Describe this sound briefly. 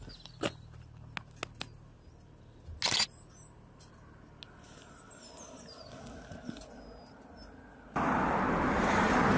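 Scattered clicks and knocks.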